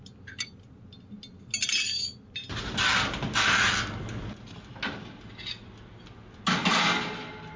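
A countertop toaster oven being set and loaded: small metal and glass clinks and clicks, then several short rushing scrapes as its dials are turned and the rack and door are handled.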